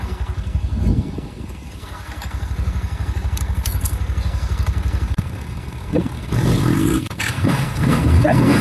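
Bajaj Pulsar motorcycle's single-cylinder engine idling with a steady rapid pulse, then pulling away and picking up speed over the last few seconds.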